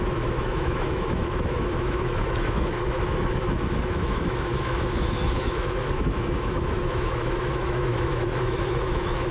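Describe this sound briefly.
Steady rush of wind and tyre-on-road rumble from a road bike ridden fast in a criterium pack, heard on a bike-mounted action camera, with a steady hum beneath it.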